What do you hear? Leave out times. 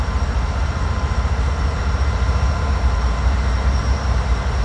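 Norfolk Southern diesel locomotive leading a freight train, its engine rumble growing louder as it approaches.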